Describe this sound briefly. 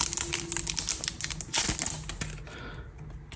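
A set of photo cards in crinkly plastic wrapping being unwrapped and handled.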